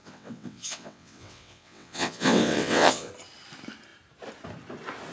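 Carpet being handled and folded back by hand: scattered light clicks and clinks, then a loud rustling scrape of carpet about two seconds in that lasts about a second.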